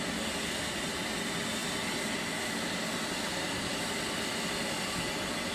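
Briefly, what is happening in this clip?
Beyer Peacock 2-4-0 narrow-gauge steam tank locomotive standing with steam escaping in a steady, loud hiss.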